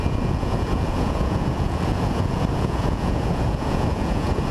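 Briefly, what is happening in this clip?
Yamaha XT500's single-cylinder four-stroke engine running steadily while the motorcycle rides along, mixed with wind rushing over the camera microphone.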